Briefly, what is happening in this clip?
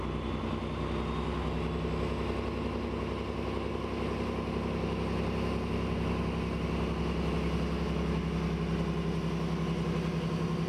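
MÁV M41 diesel-hydraulic locomotive's engine running steadily at idle.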